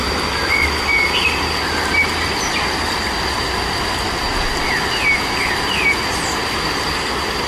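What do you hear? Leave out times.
Countryside ambience: a steady high insect drone under a light hiss.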